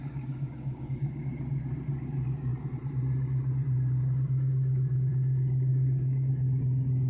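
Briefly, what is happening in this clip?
1979 Pontiac Firebird engine, running on a newly fitted MSD Street Fire distributor.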